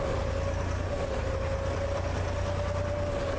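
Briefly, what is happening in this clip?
Small motorized sampan's engine running steadily underway.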